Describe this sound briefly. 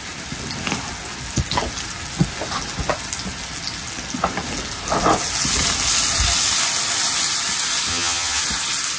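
Small meatballs sizzling as they fry in oil in a pan, with a wooden spoon stirring and scraping among them.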